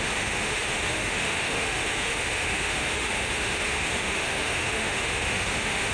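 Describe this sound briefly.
Water pouring from the square concrete spouts of a large fountain and splashing into its pool: a steady rush of falling water that holds the same level throughout.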